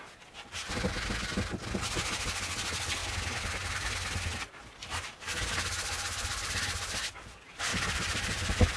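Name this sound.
hand sanding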